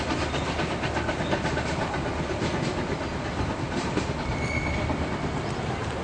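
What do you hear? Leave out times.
Narrow-gauge steam train of coaches rolling away over the track, its wheels clicking and clattering over the rail joints. The sound is loudest early and slowly fades as the train draws off.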